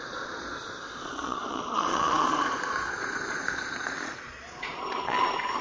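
Loud, drawn-out slurping of hot tea sipped from small tea glasses. It swells about halfway through, then breaks into shorter sips near the end.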